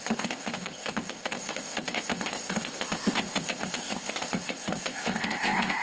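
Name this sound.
sprayer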